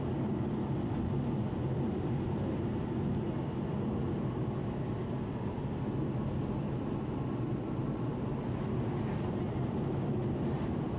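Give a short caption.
Steady engine drone and tyre noise of a car cruising at highway speed, heard from inside the cabin.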